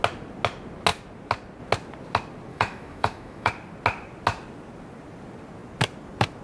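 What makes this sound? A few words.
chopping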